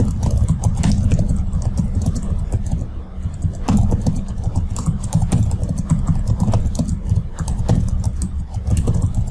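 Computer keyboard typing: a faint, irregular run of quick key clicks over a low steady hum.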